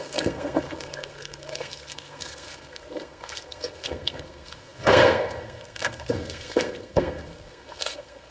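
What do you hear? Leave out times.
A large knife cutting through the skin and tendons of a raw ostrich leg on a wooden table, with scattered soft cutting and handling sounds and a few sharp knocks.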